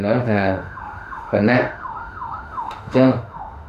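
A man's voice reading aloud in short phrases, with a siren in the background: a quick rising-and-falling yelp, about four to five cycles a second, heard most clearly between the phrases in the middle.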